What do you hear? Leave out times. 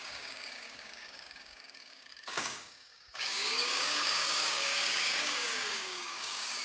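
Corded angle grinder grinding steel clamped in a vise: a loud hissing grind over the motor's whine, which dips in pitch as the disc bears into the metal.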